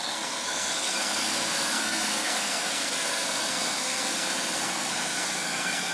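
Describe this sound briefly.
A Class 153 diesel multiple unit and its Cummins diesel engine pulling away from the platform.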